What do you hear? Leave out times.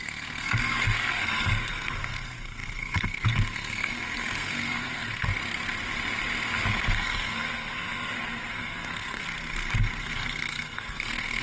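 Skis sliding over rough grass while being towed on a rope.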